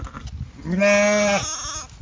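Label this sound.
sheep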